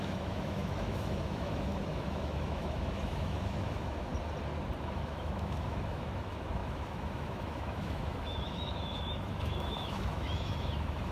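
Steady low rumble of river ambience: boat and city engines over moving water. A few faint high chirps come about two-thirds of the way through.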